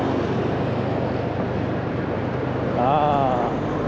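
Steady rush of road traffic and wind heard while riding along a city road, with a low engine hum underneath. A brief voice cuts in about three seconds in.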